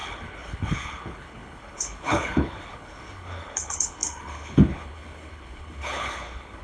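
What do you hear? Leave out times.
One-arm 24 kg kettlebell jerks.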